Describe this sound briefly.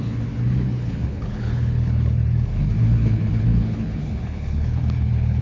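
Volkswagen Jetta's VR6 engine running with a straight-piped exhaust, a deep rumble that swells and eases slightly.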